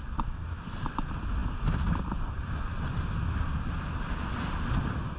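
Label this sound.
wind noise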